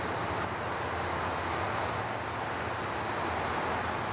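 Steady ambient noise of a railway station platform: an even hiss with a low hum underneath, and no distinct events.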